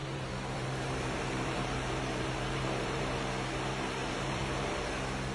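Misting fan running steadily: an electric fan motor's low hum under an even rush of air.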